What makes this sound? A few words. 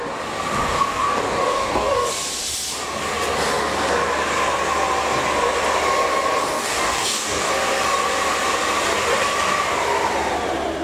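vehicle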